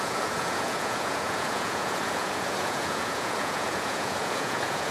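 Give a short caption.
Steady rush of flowing water at a waterfall, an even noise without a break.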